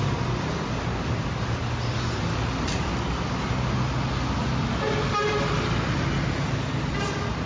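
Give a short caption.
Intercity bus engine running as the bus pulls away and drives off, with traffic noise.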